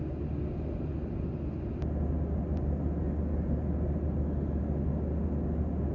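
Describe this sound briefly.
Cabin noise of a Boeing 737-800 in cruise: the steady rush of airflow and engine drone heard from a window seat, shifting abruptly in tone a few times.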